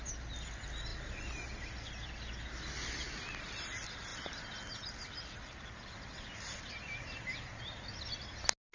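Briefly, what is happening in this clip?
Outdoor ambience.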